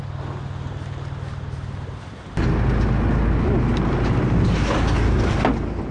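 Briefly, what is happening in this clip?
A steady low engine hum with wind.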